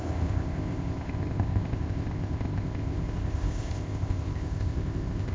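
Fiat Ducato's 2.5-litre turbodiesel engine idling steadily, heard from inside the cab. A single click near the end.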